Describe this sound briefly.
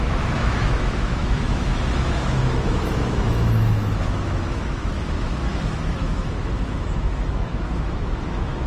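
City street traffic: a steady rumble of vehicles on the road.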